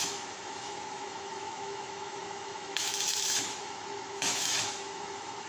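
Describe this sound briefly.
Arc welding on the steel bars of a round grill grate.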